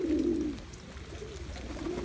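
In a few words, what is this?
pigeon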